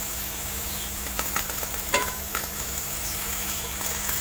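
Chillies, tomatoes, shallots and other spices dry-roasting in a metal pan, a steady sizzle. A few sharp clicks come from a fork turning the pieces against the pan.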